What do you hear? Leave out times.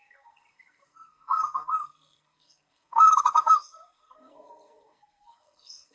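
Zebra dove (perkutut) calling.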